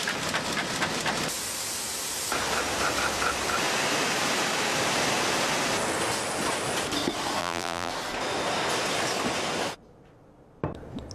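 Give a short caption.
Steady hissing and clattering noise of a bottling line's machinery, with stretches of rapid ticking and clinking.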